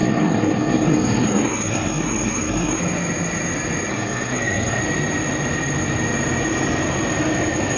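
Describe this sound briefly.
Wheels of a local electric passenger train squealing with a steady high whine over loud rolling noise as it moves along the platform.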